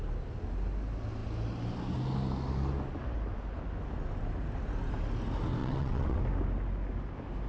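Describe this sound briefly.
Street traffic: two vehicles drive past one after the other.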